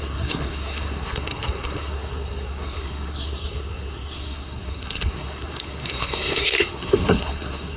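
Steel tape measure retracting: a short rattle of the blade winding in, ending in a sharp snap as it shuts into its case about six and a half seconds in, then a dull knock. Light handling clicks and a steady low background rumble run underneath.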